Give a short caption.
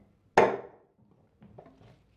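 Hand tools on the rear axle and brake parts of a 1978 Honda ATC 90. A socket ratchet clicks rapidly in three long runs.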